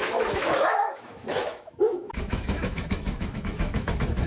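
A dog barking.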